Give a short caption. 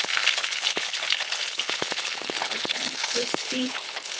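Spring rolls frying in oil over low heat: a steady sizzle with many sharp crackles.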